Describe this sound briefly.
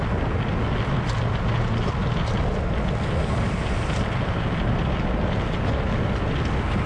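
Steady wind rushing over the microphone of a camera riding along on a moving road bicycle, a constant low rumble with hiss above it.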